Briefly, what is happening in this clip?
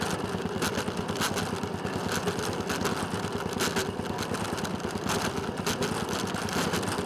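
Engine of a small rail excursion vehicle running steadily as it travels along the track, with many short sharp clicks over the running noise.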